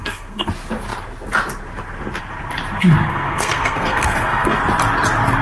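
Close-miked eating sounds of a person chewing eba with soup by hand: scattered small mouth clicks and smacks. A short low vocal sound comes about two and a half seconds in, and a faint steady hiss sits underneath from then on.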